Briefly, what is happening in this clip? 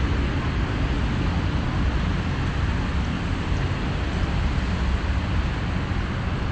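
Steady city street traffic: cars passing, with a continuous low rumble and hiss.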